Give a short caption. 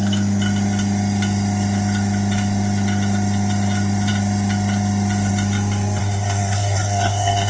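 Homemade fusor's high-voltage supply and vacuum pump running.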